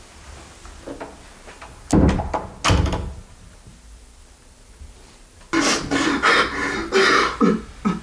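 A door shuts with two heavy thuds about two seconds in. From about five and a half seconds in comes a quick run of about eight short, breathy vocal sounds.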